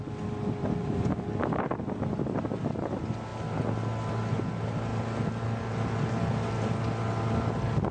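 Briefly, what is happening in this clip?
Motorboat engine running steadily, its pitch shifting up and down a few times.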